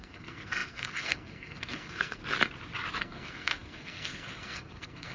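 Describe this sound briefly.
Small cardboard valve box being opened by hand.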